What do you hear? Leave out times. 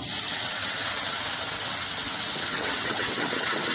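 Garlic, onion and mushrooms frying in an aluminium pan over a gas flame: a steady sizzling roar, broken by frequent short clacks and scrapes as a metal ladle stirs and the pan is tossed.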